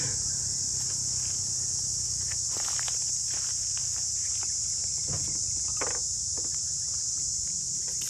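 Steady high-pitched chorus of insects shrilling, with a few faint scattered clicks and knocks of handling on the table.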